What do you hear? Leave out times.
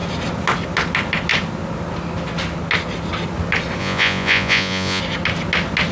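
Chalk writing on a blackboard: an irregular run of sharp taps and short scratches as each stroke of an equation is written.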